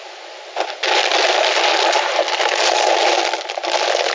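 Plastic air-pillow packing and cardboard crinkling and rustling as a box is unpacked by hand. It starts about a second in and goes on as a dense, crackly rustle.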